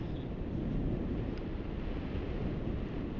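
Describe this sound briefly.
Wind buffeting an action camera's microphone during a tandem paraglider flight: a loud, steady, low rumble without pauses.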